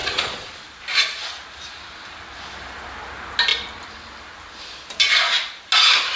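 A metal ladle clinking and scraping against a frying pan and a ceramic serving dish as pieces of chicken are lifted out and laid in the dish. A sharp clink at the very start is the loudest, then separate knocks and scrapes follow, with a cluster near the end.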